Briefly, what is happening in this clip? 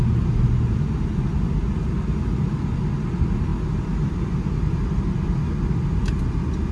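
Inside the cabin of a 2000 Land Rover Discovery V8 on the move: steady low engine and road rumble.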